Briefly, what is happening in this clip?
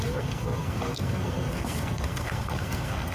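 Outdoor background noise: a steady low rumble with a few faint clicks.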